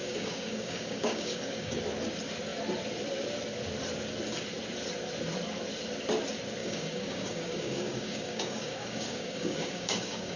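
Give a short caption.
Black sesame seeds being dry-roasted in a non-stick frying pan and stirred with a spatula: the seeds scrape and rattle across the pan over a steady hiss.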